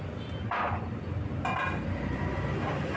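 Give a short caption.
Irregular metal clanks and knocks, some ringing briefly, as a Yamaha Mio wheel rim and round steel bars are moved about and set down on a steel screw press, over a steady low hum.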